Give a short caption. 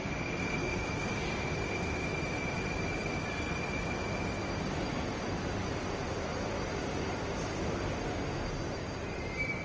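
Moscow metro train of the Moskva type pulling into the station and braking to a stop, its rumble slowly fading.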